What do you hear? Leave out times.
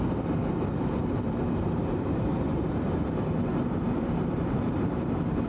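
Airbus A320 cabin noise in flight shortly after takeoff: steady jet engine and airflow noise heard from inside the cabin at a window seat over the wing, with a low steady hum.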